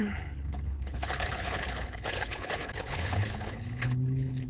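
Paper sandwich wrapper and paper bag crinkling and rustling as a fast-food chicken sandwich is unwrapped, with a low hum of a voice in the second half.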